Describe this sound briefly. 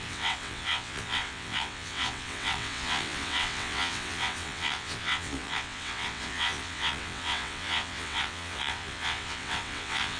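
Several people panting rapidly through open mouths with tongues out in a Kundalini breathing exercise. The short, sharp breaths keep an even, fast rhythm.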